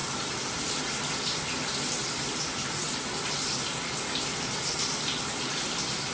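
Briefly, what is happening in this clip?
Shower water running steadily, a loud even hiss of spray in a tiled shower stall.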